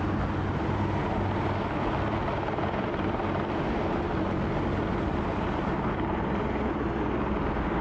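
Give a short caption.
Loud, steady engine noise: a heavy motor running without letup.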